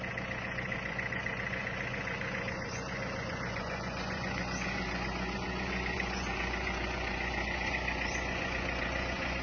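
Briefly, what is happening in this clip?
A large bus's diesel engine idling steadily.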